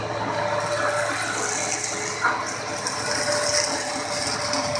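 Textured soy protein extrusion machinery running: electric motors and belt-driven screws give a steady mechanical whir over a low hum, with a fluctuating hiss on top.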